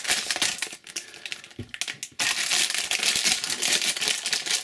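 Plastic blister packaging and foil wrapping crinkling and crackling as they are handled and crumpled, with rapid small crackles that ease off around a second in and pick up again about two and a half seconds in.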